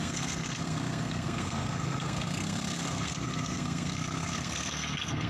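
Small off-road vehicle engines running steadily at low speed on a dirt trail, a constant engine hum with a faint steady whine above it.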